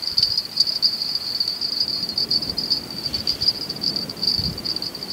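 Insects chirring in the grass: a faint, steady, high, pulsing buzz, with a faint low rumble midway.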